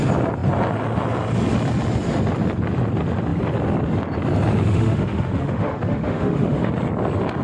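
Wind rushing over the microphone of a handlebar-mounted phone on a moving motorcycle, with the motorcycle's engine and road noise beneath it at a steady cruising speed.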